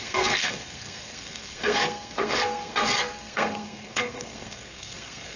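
Metal spatula scraping and tapping across a Blackstone steel griddle top while stirring zucchini and yellow squash noodles. It comes in about six short strokes, each with a brief metallic ring, over a light steady sizzle. The strokes stop about four seconds in.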